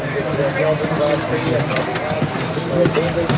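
Indistinct voices of people talking, with scattered faint thuds of a horse's hooves cantering on dirt footing.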